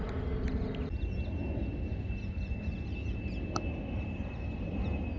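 Open-air field ambience: a steady low wind rumble on the microphone, with faint bird chirps. A distant engine drone cuts off abruptly about a second in, a thin steady high whine runs from then on, and a single sharp click comes near the middle.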